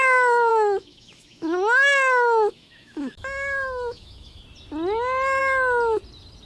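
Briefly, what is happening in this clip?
Kitten meowing repeatedly.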